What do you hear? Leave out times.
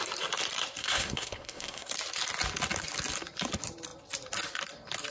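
Foil wrappers of Panini Prizm and Donruss basketball card packs crinkling and crackling as they are handled and torn open, with many quick irregular clicks.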